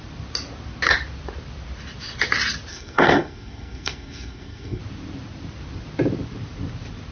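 Glossy slime being pressed and worked by hand: a few sharp sticky pops and clicks, the loudest about three seconds in.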